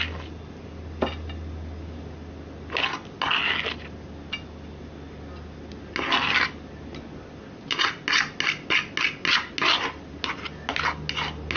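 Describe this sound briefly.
Metal cutlery clinking and scraping against a bowl and plate as mashed boiled egg is scooped and spread onto toast.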